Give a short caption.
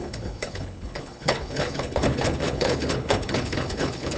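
Hand screwdriver driving a screw into a vent-fan-heater's sheet-metal housing to fasten the baffle.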